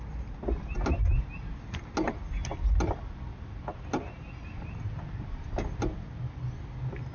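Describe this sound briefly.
About eight sharp clicks and knocks, scattered and uneven.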